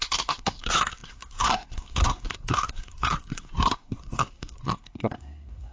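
Loud, close-miked crunchy chewing, about three crunches a second, that stops about five seconds in.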